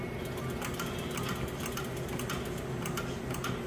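Skill-game slot machine reels spinning: a rapid run of clicking ticks, about four or five a second, over a steady low hum.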